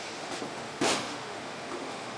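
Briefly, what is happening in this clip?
A few short, sharp knocks and rustles against quiet room hiss.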